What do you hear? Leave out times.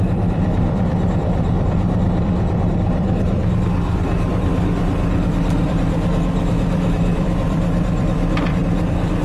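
Steady low drone of the GE Dash 9 locomotive's diesel engine running.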